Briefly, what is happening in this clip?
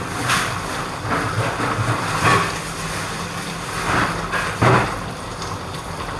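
Thick sweet-and-sour sauce with prawns bubbling in a wok on a gas burner, giving irregular pops and blurps.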